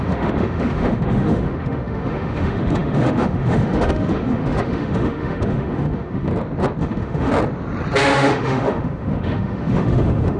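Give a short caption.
Wind buffeting the microphone of a camera riding through town traffic, mixed with vehicle engine and road noise.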